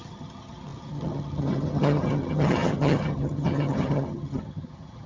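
A motor vehicle's engine passing close by: it swells up about a second in, is loudest in the middle and fades away before the end. A few knocks sound on top of it.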